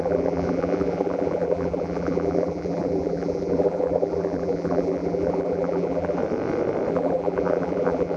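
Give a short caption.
Steady, unbroken rushing drone of a Raptor 1600 FPV electric model plane in flight, picked up by its onboard GoPro Hero 3: airflow over the airframe mixed with the electric motor and propeller, holding one even level throughout.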